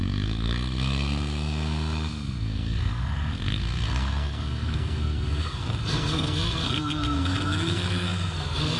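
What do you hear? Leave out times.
Motorcycle engine revving.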